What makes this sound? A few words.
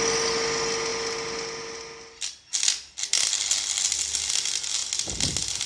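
bench grinder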